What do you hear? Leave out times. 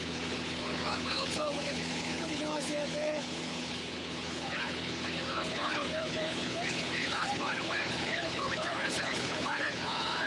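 Steady drone of a single-engine light aircraft's piston engine and propeller, heard from inside the cabin, with people talking over it.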